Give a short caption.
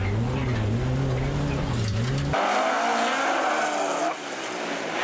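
Folk-race car engine heard from inside the cabin, driven hard on track, its pitch climbing and dropping through the gears.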